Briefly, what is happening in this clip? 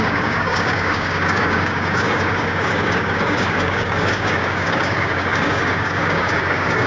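Deutz-Fahr HD 490 small square baler running steadily as its pickup reel lifts hay from the windrow, a continuous loud mechanical noise mixed with the tractor that tows it.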